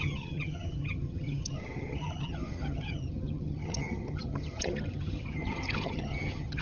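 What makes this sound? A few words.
water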